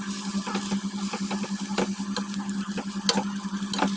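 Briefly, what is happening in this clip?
Spoon stirring poha in a steel pan, knocking and scraping against the metal a handful of times over a light sizzle and a steady low hum.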